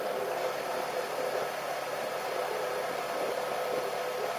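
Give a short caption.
Motorcycle on the move.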